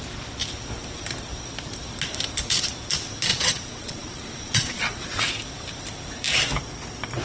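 Fillet knife slicing into a whole fish on a plastic cutting board: quiet, scattered scrapes and light clicks as the blade cuts.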